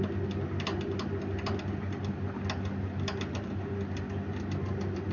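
Pet rat gnawing on the metal wire bars of its cage: irregular sharp clicks and scrapes of teeth on metal, over a steady low hum.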